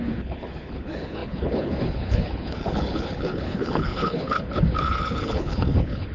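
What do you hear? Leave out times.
Fishing reel whirring and clicking in short bursts while a hooked cobia is fought, its drag just backed off. A steady rushing noise lies underneath.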